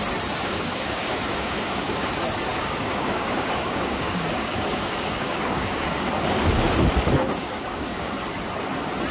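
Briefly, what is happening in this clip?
Small waterfall splashing down a rock face: a steady rush of falling water.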